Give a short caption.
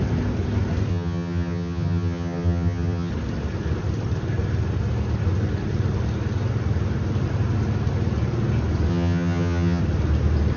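Steady hiss of falling water.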